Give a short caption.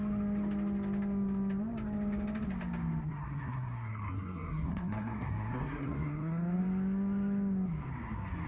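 Drift car's engine heard from inside the cabin.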